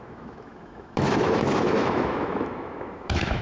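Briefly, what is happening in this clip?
Winda "Double Dealing" multi-shot consumer firework cake firing its aerial shells in sequence.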